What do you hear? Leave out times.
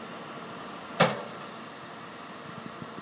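A hydraulic excavator's diesel engine running steadily as it places riprap boulders.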